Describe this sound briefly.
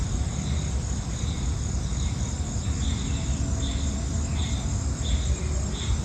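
Evening insect chorus.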